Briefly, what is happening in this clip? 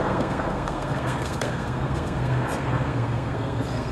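Tennis ball struck by rackets on an outdoor court: sharp pocks scattered through the rally.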